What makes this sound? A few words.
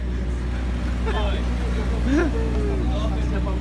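crowd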